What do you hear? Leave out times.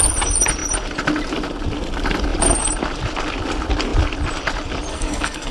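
Mountain bike rolling down a loose gravel dirt track: tyres crunching over stones and the bike rattling and knocking over bumps, with a low wind rumble on the microphone.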